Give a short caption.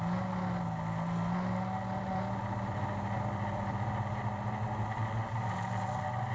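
Multirotor drone's electric motors and propellers humming loudly and steadily, heard close up from the drone's own onboard camera.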